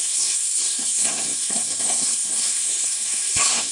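Shredded cabbage, onion and green chilli sizzling in hot oil in a metal kadai, with a steady hiss. A metal spatula scrapes and knocks against the pan a few times, most sharply about three and a half seconds in.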